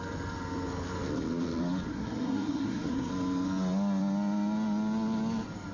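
Dirt bike engine heard from on the bike while riding: its pitch climbs, drops at an upshift about three and a half seconds in and pulls on steadily, then falls as the throttle closes near the end.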